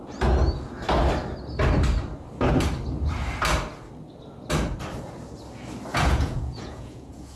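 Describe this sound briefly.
Footsteps clanking on the rungs of a metal stepladder as someone climbs it.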